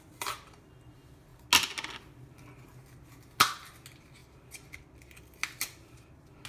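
A new plastic mayonnaise jar being opened: a handful of sharp clicks and snaps from the plastic lid and seal, two louder ones about two seconds apart.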